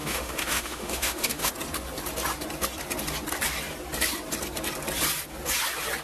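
Floodwater splashing and sloshing, with clicks and scrapes as clogging leaves and debris are pulled out of a curb-inlet storm drain by hand. Near the end the water rushes and gurgles into the drain as the blockage clears.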